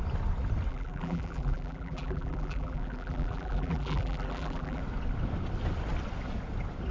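Wind buffeting the microphone over steady sea and boat noise aboard a small fishing boat, with a few faint clicks.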